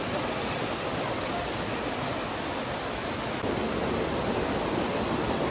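Mountain stream water cascading over boulders in a small waterfall: a steady rushing splash, a little louder from about halfway through.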